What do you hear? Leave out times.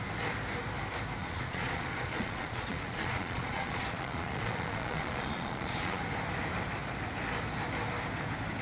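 Engine of a portable drum concrete mixer running steadily.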